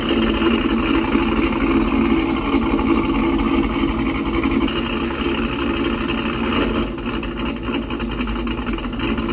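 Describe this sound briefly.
Cammed GMC Sierra pickup's engine idling steadily.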